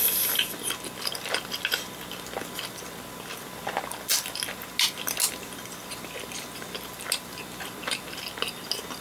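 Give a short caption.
A person biting and chewing pizza close to the microphone: irregular crunchy bites and wet chewing, with scattered sharp clicks and pauses between mouthfuls.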